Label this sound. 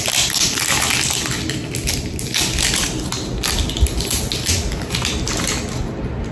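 plastic wrapping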